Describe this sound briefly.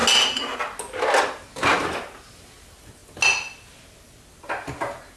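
Glass spice jars clinking and knocking against each other and the shelf as they are shifted around and lifted out, in about eight separate clusters of clinks, some with a short glassy ring.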